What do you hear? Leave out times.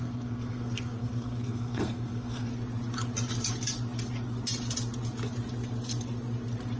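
Battered onion rings frying in hot oil in a cast-iron skillet: a steady sizzle with scattered pops and crackles, and now and then a sharp click of metal tongs against the pan. A steady low hum runs underneath.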